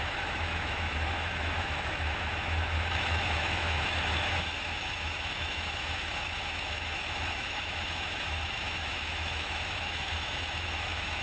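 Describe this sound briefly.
Eurocopter EC120B helicopter's rotor and turbine heard from on board: a steady low rotor thrum under engine noise.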